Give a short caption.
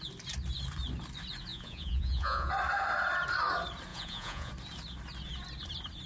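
A brooder full of young chicks peeping continuously, with many high, short chirps overlapping.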